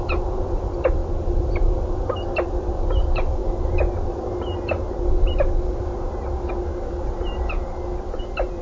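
Peregrine falcon giving short, sharp calls repeated irregularly about once or twice a second, over a steady low rumble and a faint hum.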